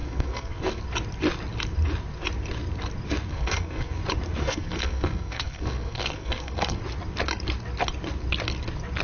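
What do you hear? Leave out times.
Close-miked chewing of a crisp, flaky chicken-meat pastry.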